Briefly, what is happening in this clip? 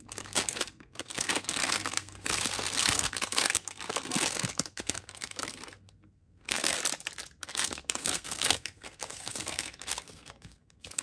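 Crinkly plastic packaging of a PEZ candy dispenser and a PEZ candy wrapper being handled and torn open, in long spells of crackling rustle with short pauses.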